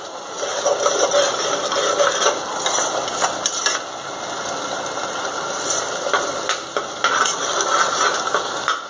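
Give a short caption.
A metal ladle stirring and scraping a ground green masala paste frying in ghee in a pressure cooker, with repeated clicks of the ladle against the pot over a steady sizzle. The paste is being fried until its raw smell is gone.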